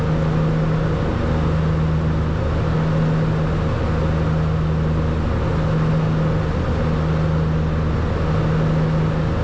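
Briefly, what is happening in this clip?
Twin Garrett TPE331-10 turboprop engines of a Turbo Commander 690B droning steadily, heard inside the cockpit.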